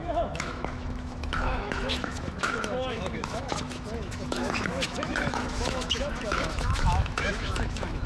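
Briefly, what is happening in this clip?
Pickleball paddles striking hard plastic balls: a steady scatter of sharp pops from several courts at once, irregular in timing, over the murmur of players' voices.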